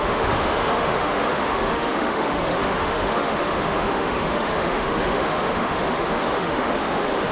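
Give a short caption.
Steady rush of river rapids and fast current.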